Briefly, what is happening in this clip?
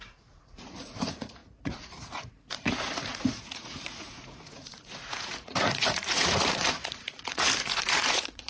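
A cardboard parcel being unpacked by hand.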